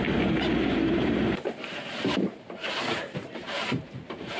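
A truck engine runs with a steady low rumble. About one and a half seconds in this gives way to timber boards scraping and rubbing on each other as a board is slid along the top of a wall, a run of uneven strokes with a sharp wooden knock a little after two seconds.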